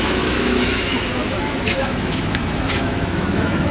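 Street traffic passing close by: motor scooters and cars making a steady engine and road noise, with a few short sharp clicks about two and three seconds in.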